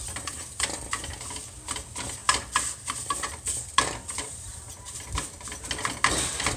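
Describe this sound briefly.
Spatula stirring and scraping scrambled eggs around a frying pan in irregular strokes, over a light sizzle of eggs that are still wet and cooking.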